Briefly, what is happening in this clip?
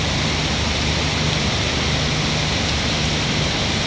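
Steady hiss of heavy rain falling on trees, roads and buildings.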